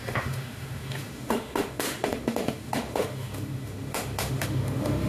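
Hard plastic packaging of a toy makeup palette handled in the hands, giving a run of sharp clicks and taps, thickest in the middle. A low rumble builds in the background near the end.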